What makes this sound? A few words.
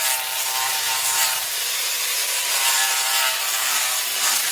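angle grinder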